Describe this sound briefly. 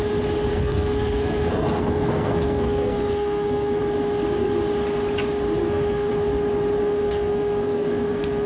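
Strong cyclone wind blowing, a steady rush with a constant high tone held over it.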